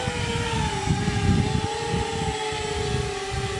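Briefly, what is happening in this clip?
RC model airplane's electric motor and propeller whining steadily in flight.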